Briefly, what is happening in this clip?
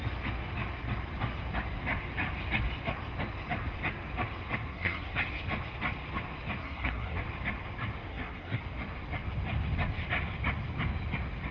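Canadian Pacific 2816, a 4-6-4 Hudson steam locomotive, running past with its train: steam hissing over a steady clicking of wheels on the rails.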